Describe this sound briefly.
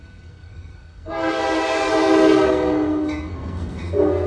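A Coaster commuter train's locomotive horn sounding the grade-crossing signal.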